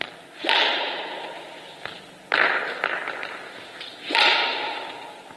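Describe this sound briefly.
Badminton racket striking a shuttlecock in repeated backhand strokes.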